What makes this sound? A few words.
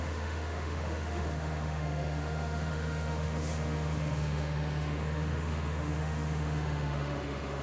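tractor engine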